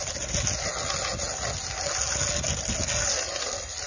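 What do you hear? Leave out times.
Water spraying steadily from a hose onto a greasy metal engine plate, rinsing off the degreaser, turned on and off abruptly.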